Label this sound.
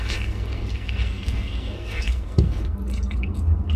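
tap water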